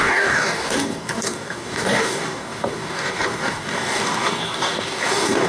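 A nylon backpack and its cardboard box being handled: fabric and cardboard rustling, with several sharp knocks, the loudest near the end.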